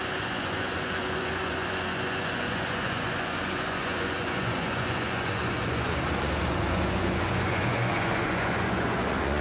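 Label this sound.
truck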